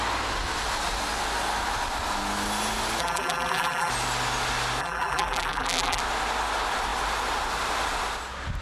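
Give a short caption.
Car driving at road speed: steady tyre and wind noise.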